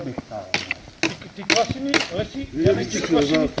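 Four sharp clicks or knocks about half a second apart, over quiet voices in the background.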